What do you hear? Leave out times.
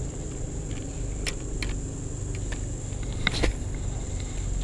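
Steady high-pitched drone of insects.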